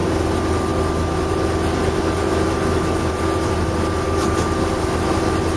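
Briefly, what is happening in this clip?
D.145 diesel locomotive's engine running steadily, heard inside the cab as a low drone with a steady higher whine on top.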